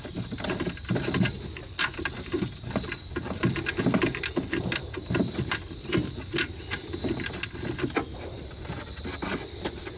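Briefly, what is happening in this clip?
Hands handling wiring harness connectors and cables at a plastic engine-bay fuse block.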